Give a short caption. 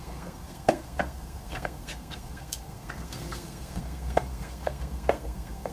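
Irregular small clicks and taps as a Seagate FireCuda M.2 NVMe SSD is handled, seated in its motherboard slot and pressed down onto the screw standoff.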